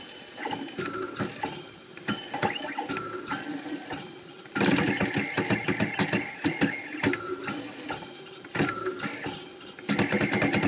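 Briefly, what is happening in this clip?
Stepper motors of a CNC X3 mill driving its axes through an engraving program, with the spindle switched off.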